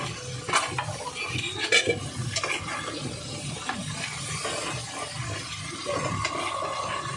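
Crabs being stirred in a cooking pot: a utensil scraping and clinking against the pot a few times over a steady sizzle.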